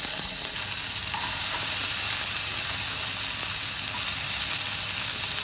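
Chopped onions, bell peppers and tomato sizzling in hot ghee in a nonstick pan: a steady hiss of frying.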